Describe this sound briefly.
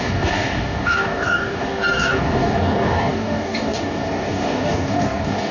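Passenger elevator car running, a steady rumble and hum.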